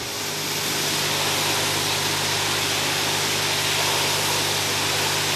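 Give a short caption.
Pressure washer spraying water onto a soapy rug: a steady hiss of spray over the hum of the pump.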